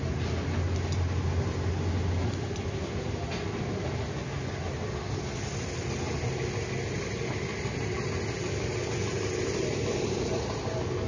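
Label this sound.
air compressor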